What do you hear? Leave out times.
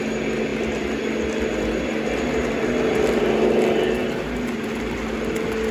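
Sound-fitted 0 gauge model Deltic diesel locomotive running past with its engine drone playing, over the rumble of model wheels on the track.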